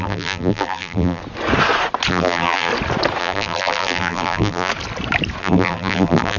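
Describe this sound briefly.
Water splashing and lapping close by as a fishing net is paid out by hand over the side of a small boat, with irregular small splashes and drips.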